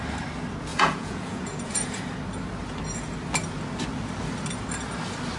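A sharp click about half a second in, then a few fainter clicks and ticks, over a faint steady background.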